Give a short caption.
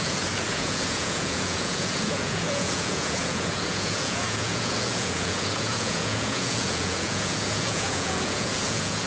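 Steady outdoor background noise: an even, constant hiss with no distinct sound standing out.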